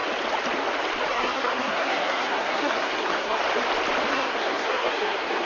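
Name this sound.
stream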